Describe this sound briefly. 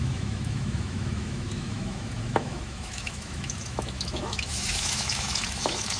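Chopped onions frying in hot oil in an aluminium kadai.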